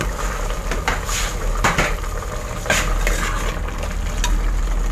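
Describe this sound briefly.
A spatula stirring beef and onion slices in sauce in a metal pressure cooker pot. Repeated clicks and scrapes of the spatula against the pot sound over a steady sizzle from the cooking sauce.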